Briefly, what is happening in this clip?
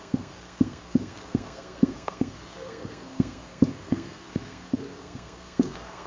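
Whiteboard marker drawing strokes on a whiteboard.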